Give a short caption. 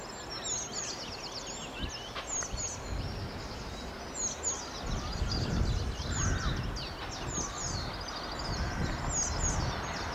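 Small birds chirping over and over in short high calls.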